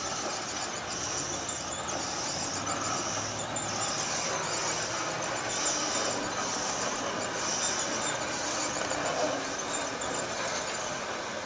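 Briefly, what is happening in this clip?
Seamless gutter roll-forming machine running steadily as it forms a continuous gutter from metal coil.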